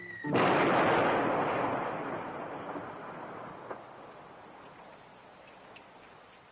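Cannon fire: a whistle falling in pitch ends in a sudden loud blast that rumbles and fades away over about three seconds.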